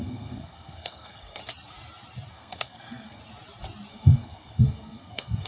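Sparse computer clicks, single and in quick pairs, from a mouse or keyboard at a desk. A few dull low thumps come in the second half.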